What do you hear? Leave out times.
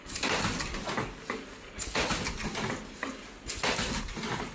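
Richpeace automatic surgical mask machine running.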